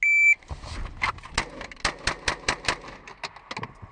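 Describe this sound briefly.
A shot-timer beep.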